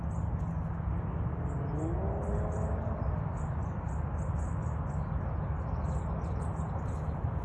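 Open-air ambience: a steady low rumble with many short, high chirps from small birds or insects scattered throughout. A faint rising tone comes in about one and a half seconds in.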